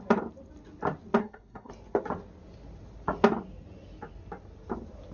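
Wooden spatula stirring chicken pieces through a thick yogurt gravy in a pan: irregular soft knocks and scrapes against the pan, the loudest about three and a half seconds in.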